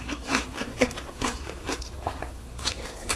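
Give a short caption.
Close-miked chewing of spicy black-bean-sauce noodles with squid and chili: a dense run of small wet smacks and clicks.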